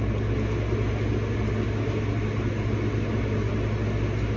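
Steady low hum with an even hiss over it: the room's background noise, with no distinct events.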